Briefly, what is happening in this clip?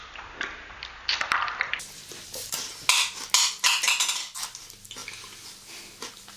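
Close-miked chewing of Maltesers.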